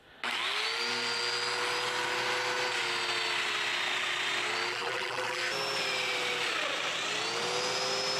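Festool DF500 Domino joiner starting up and running with a high motor whine that sags in pitch as the cutter is plunged into the panel, twice, and winds down near the end.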